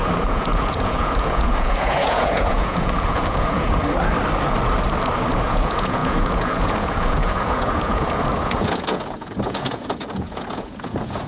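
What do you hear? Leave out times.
Rain and hail falling.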